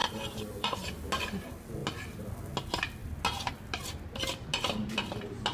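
Metal spoon scraping and clinking against a mixing bowl in irregular clicks about every half second as pancake batter is poured into a hot frying pan, with a faint sizzle of batter in the pan beneath.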